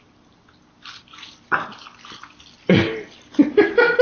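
A bite into a deep-fried omelet-and-pancake sandwich, then faint crackling chewing. Near the end a person laughs in a quick steady run of ha-ha pulses, about four a second.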